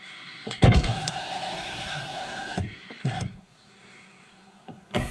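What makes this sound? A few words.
power window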